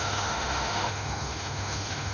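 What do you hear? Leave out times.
Minced garlic and doubanjiang sizzling in hot olive oil in a pot: a steady frying hiss, with a few light taps of a wooden spatula stirring.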